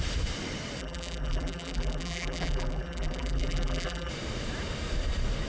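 Heavy surf breaking against a rocky sea cliff, with gusts of wind buffeting the microphone.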